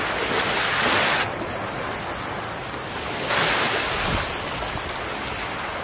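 Ocean surf washing onto a sandy beach, a steady rushing that swells louder about half a second in and again about three and a half seconds in, with wind rumbling on the microphone.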